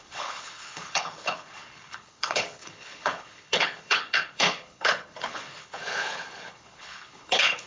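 Irregular knocks, taps and scraping of hard objects being handled and set down on a workbench, with one louder knock near the end.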